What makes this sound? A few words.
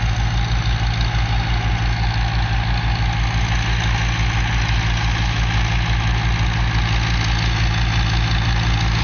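tractor engine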